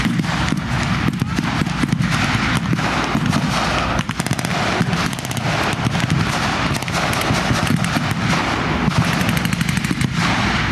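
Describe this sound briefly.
Sustained reenactment gunfire: rapid, irregular cracks of blank-firing rifles and machine guns, many shots overlapping with no pause, over a steady low rumble.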